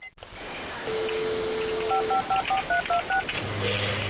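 Telephone dial tone, then seven quick touch-tone key beeps as a number is dialled.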